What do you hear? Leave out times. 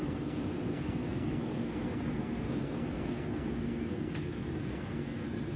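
Mugunghwa-ho passenger train running fast, heard from inside the coach: a steady rumble of wheels on rail with a low hum underneath.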